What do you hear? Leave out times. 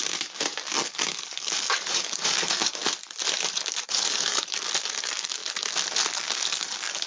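Plastic packaging crinkling and rustling continuously as it is handled.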